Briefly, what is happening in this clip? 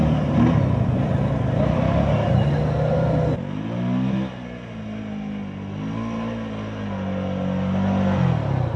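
Off-road vehicle engine running and being revved, its pitch rising and falling several times.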